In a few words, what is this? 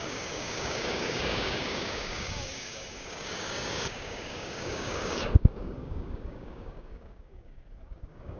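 surf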